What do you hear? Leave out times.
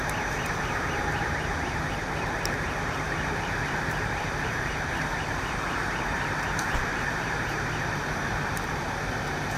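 A burning pickup truck, a steady rushing roar over the low rumble of idling fire engines.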